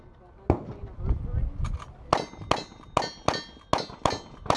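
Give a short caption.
Rapid gunshots at steel targets, each with the clang and short ring of the struck steel: a revolver's last shots.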